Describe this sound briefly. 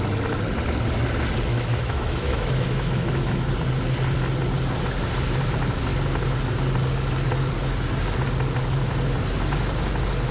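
Bass boat's outboard motor running under way, over a steady rush of wind and water.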